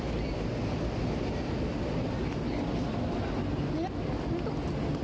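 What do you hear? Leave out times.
Indistinct voices of people nearby over a steady, loud low rumble of outdoor city noise.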